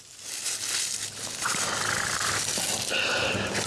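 Leafy plant stems and foliage rustling and crinkling as they are handled and cut back in a garden bed. It starts about half a second in and grows busier.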